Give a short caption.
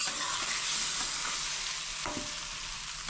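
Potatoes and spice paste sizzling in oil in a stainless steel kadai, with a steady frying hiss.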